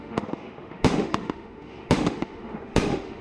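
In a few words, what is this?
fireworks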